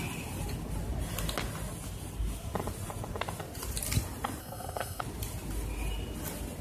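Flat plastic basket-weaving wire being handled and pulled through knots: faint rustling, with one sharp click a little over a second in and a few lighter clicks after it.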